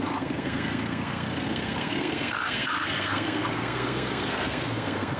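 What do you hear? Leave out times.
Steady low rumble of motor vehicles running, with motorcycle-like engine noise.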